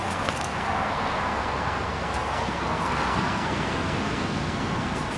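Steady road traffic from the Pacific Coast Highway, with passing cars swelling and fading a couple of times.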